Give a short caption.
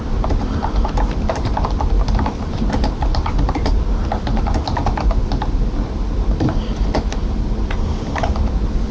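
Continuous typing on the rubber-dome chiclet keys of a Microsoft All-in-One Media Keyboard: a fast, quiet patter of soft key clicks, with one sharper key strike late on.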